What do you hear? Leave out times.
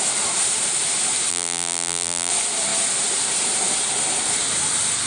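Beef and sliced onions sizzling in a hot wok, a steady hiss.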